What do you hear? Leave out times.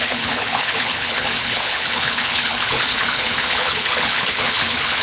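Irrigation water trickling steadily along a muddy earthen furrow channel and into a pool.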